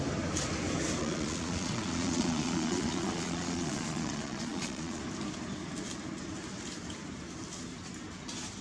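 Low rumble of a passing motor vehicle that swells about one and a half to two and a half seconds in and then fades, with faint crackles of dry leaves.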